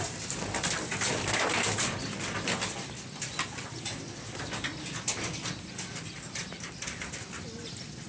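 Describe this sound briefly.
Pigeons cooing.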